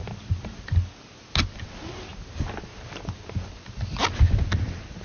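Irregular handling noises: soft thumps and scattered clicks, with two short sharp rustling strokes about one and a half seconds in and again about four seconds in.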